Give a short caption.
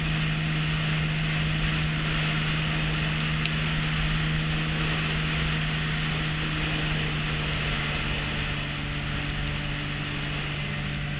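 Snowmobile engine running under the rider.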